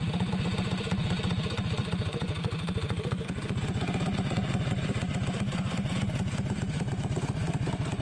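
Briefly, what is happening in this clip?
Heavily modified 212 cc clone single-cylinder go-kart engine (bored block, decked, ported and polished head) running, first at a steady idle.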